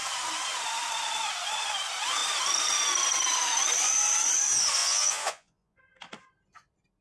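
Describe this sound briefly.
Cordless drill boring a hole through a strip of wood: a short run, a brief stop.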